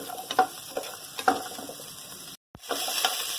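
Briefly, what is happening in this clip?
Small onions sizzling in hot oil in an aluminium pressure cooker.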